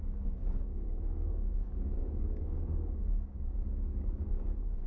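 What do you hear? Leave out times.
Toyota MR2's engine, heard from inside the cabin while being driven hard, its pitch rising and falling again and again with throttle and gear changes, over a heavy, steady low rumble.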